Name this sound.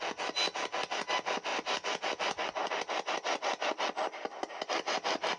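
spirit box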